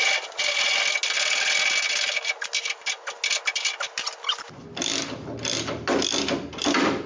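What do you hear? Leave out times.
Hand-tool work on a car chassis's rear axle and suspension: metal scraping, clinking and rubbing in short bursts.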